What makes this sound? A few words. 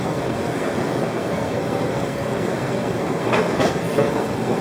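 kitchen clatter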